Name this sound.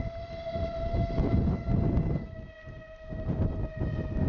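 train whistle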